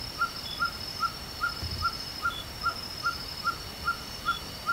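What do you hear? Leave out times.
Outdoor ambience of insects trilling steadily.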